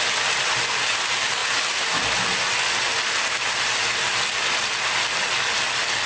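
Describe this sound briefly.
Beef stir fry sizzling on a hot sizzler plate.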